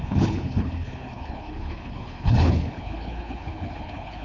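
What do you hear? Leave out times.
McNeilus automated side-loader garbage truck working the street: its diesel engine runs and revs with a wavering whine, air brakes hiss, and there are several sharp knocks, the loudest late on.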